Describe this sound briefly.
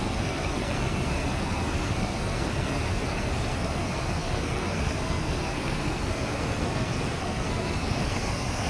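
Creek water rushing over a rocky streambed below a stepped waterfall: a steady, even rush of flowing water.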